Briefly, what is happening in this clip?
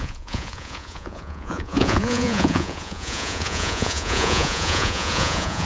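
Plastic bags and bubble wrap crinkling and rustling as gloved hands dig through rubbish in a dumpster, with a few knocks of items shifting.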